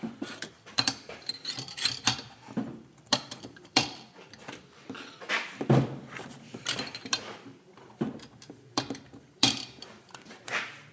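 Irregular metallic clicks and clacks of a socket wrench working the cylinder bolts of a Stihl MS 391 chainsaw engine as they are torqued down, about one or two a second.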